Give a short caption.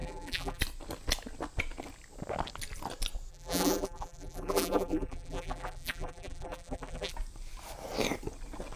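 Close-miked mouth sounds of a person eating steamed dumplings.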